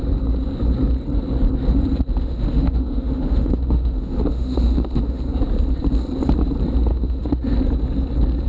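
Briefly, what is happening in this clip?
Mountain bike rolling over a rough dirt forest trail: a steady low wind rumble on the action camera's microphone, with frequent small knocks and rattles from the bike over the bumps.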